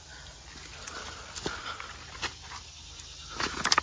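Footsteps and rustling through brush in a creek bed, with a few sharp twig snaps and clicks, bunched together near the end.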